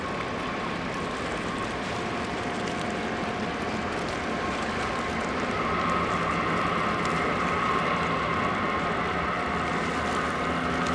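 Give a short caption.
Steady drone of the cruise ship Mein Schiff 1 passing close, a few held hums over a rushing water noise, growing slowly louder.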